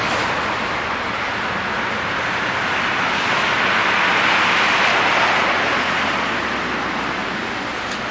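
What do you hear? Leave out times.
Boeing 777-300ER's GE90-115B turbofan engines at taxi power.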